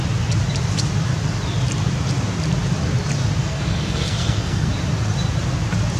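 Outdoor background: a steady low rumble with a few faint high chirps, one falling in pitch near the end, and scattered light clicks.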